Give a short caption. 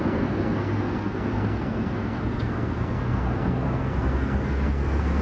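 Street traffic.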